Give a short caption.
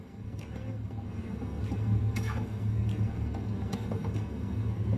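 Metal spatula scraping and tapping against a pan while stirring pork belly into a chili and coconut-cream paste, a few sharp clicks at irregular moments, over a steady low hum.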